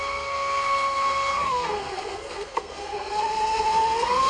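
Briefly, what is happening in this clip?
Radio-controlled model racing boat's motor running at speed, its pitch climbing and dropping again and again as the boat accelerates down the straights and slows into turns.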